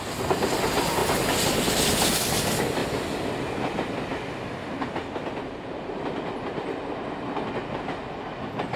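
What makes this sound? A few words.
steam train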